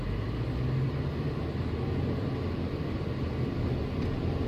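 Steady low background rumble with no clear events in it.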